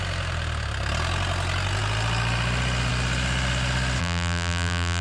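Mahindra tractor's swapped-in four-cylinder diesel engine of about 100 HP running loud and steady under load while pulling a disc harrow through soil. The engine note lifts slightly about two seconds in, then holds.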